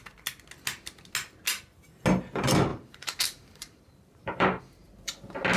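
Stainless steel hub brackets and small bolts clinking and knocking against each other and the wooden table as they are handled. A quick run of light clicks comes first, then a few louder clanks, the loudest near the end.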